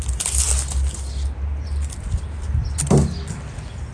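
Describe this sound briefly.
Onions being peeled and cut with a knife on a wooden board: papery onion skins rustle and crackle, broken by about five sharp knocks of the blade on the board.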